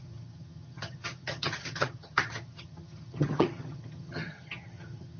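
Tarot cards being shuffled by hand: a scattered run of faint, light clicks and flicks of card stock over a steady low hum.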